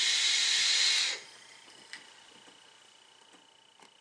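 A long drag on a vape: steady hiss of air drawn through the tank's airflow, stopping abruptly about one and a half seconds in, followed by a faint click.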